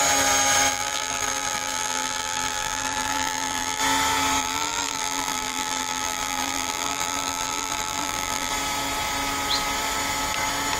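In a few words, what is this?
RC aircraft motor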